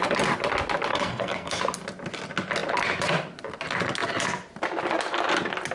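Rigid clear plastic blister packaging crackling and clicking as it is handled and bent, with action figures pulled loose from it, in a dense, irregular run of sharp clicks.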